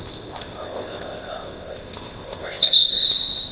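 Referee's whistle: one loud, sharp, steady blast about two and a half seconds in, lasting about a second, stopping the wrestling. A fainter, shorter whistle tone sounds near the start, over low gym murmur.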